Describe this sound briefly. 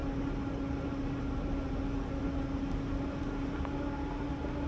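Electric bike motor whining steadily as it drives the bike.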